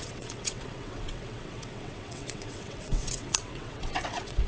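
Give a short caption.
Irregular light clicks and taps of typing on a computer keyboard, with a few heavier desk thumps.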